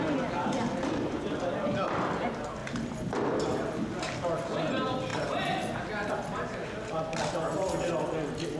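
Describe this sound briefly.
Rattan weapons striking shields and armour in SCA armoured sparring: several sharp knocks at irregular intervals, with voices talking in the background of a large hall.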